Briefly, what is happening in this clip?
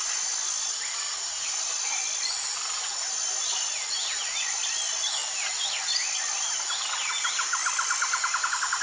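Outdoor insect and bird ambience: a steady high-pitched insect drone.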